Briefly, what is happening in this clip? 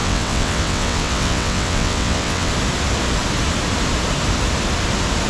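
Waterfall: falling water making a steady, even rush with no breaks or changes.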